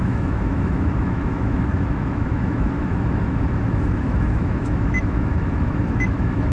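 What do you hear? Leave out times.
A car driving on an expressway.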